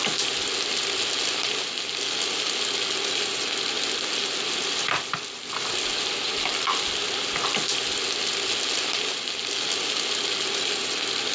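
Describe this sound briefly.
Cauliflower florets and sweet potato sizzling in hot olive oil in an enamelled pot, with a few sharp knocks as they are stirred with a wooden spoon.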